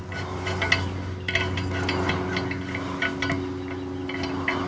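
Light, irregular metallic clicking as a castle nut is spun off a Yamaha F350 outboard's propeller shaft by hand, over a steady low hum.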